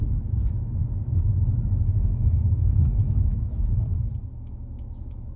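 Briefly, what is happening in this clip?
Steady low rumble of a car being driven slowly on city streets.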